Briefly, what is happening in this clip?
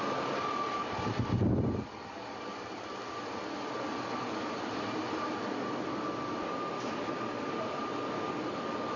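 Steady machinery noise of a truck factory hall.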